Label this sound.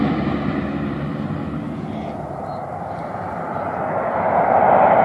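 airplane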